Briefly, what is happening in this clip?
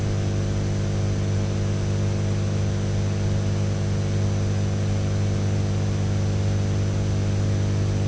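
Steady electrical mains hum with a constant hiss and a thin high whine, and nothing else: the empty soundtrack of a silent-film transfer.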